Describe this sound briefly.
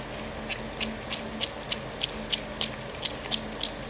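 Cat lapping water from a pet drinking fountain.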